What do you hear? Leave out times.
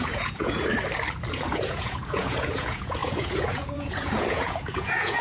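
Footsteps wading through floodwater: a steady run of splashes and sloshing as the legs push through the water.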